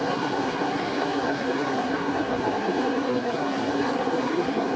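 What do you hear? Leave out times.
A freight train passes: a PKP Cargo ET22 electric locomotive hauling container flat wagons.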